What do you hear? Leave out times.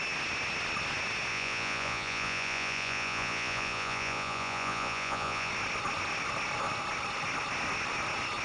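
Steady, loud rush of wind on the microphone and water streaming past the hull of an F16 catamaran sailing at speed, heard from right at the hull.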